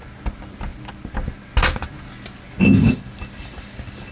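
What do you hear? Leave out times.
Light handling sounds at a stopped lathe: a few faint rustles and taps.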